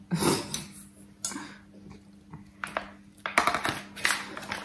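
Metal serving utensil scraping and clicking against an aluminium foil baking tray while a portion of baked pasta is lifted out, a few short separate clicks and scrapes.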